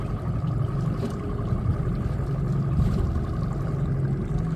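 Fishing boat's motor running steadily: a low drone with a faint steady whine above it, unchanged throughout.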